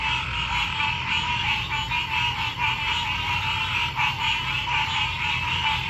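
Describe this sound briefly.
Chorus of many frogs calling at once: a dense, unbroken pulsing trill.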